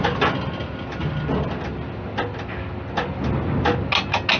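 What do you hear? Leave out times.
Quay crane machinery running, heard from inside the operator's cab: a steady low hum with many sharp, irregular clicks and knocks.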